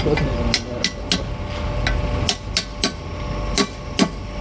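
Hammer blows on a steel drift held against a Tata truck's differential carrier while its crown wheel is being fitted: about eight sharp metallic strikes at an uneven pace, some in quick pairs.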